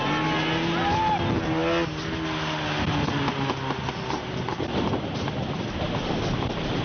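Rally car driving past at speed on a tarmac stage, its engine running at high revs with a steady note that drops in pitch partway through as it goes by.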